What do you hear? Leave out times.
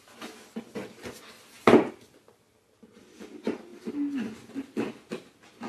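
Cardboard gift boxes handled and opened on a wooden floor: irregular knocks, scrapes and rustling.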